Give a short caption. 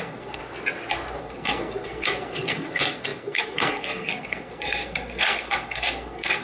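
Small plastic spoon clicking and scraping against a plastic tray in quick, irregular taps, stirring candy-kit powder and water into a paste.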